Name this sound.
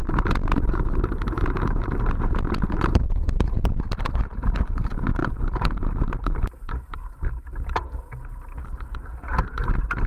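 bicycle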